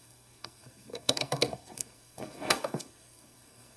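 Light plastic clicks and taps in two short clusters, about a second in and again near the three-second mark, as the hose of a FoodSaver jar-sealer attachment is fitted to the lid on a canning jar and to the vacuum sealer.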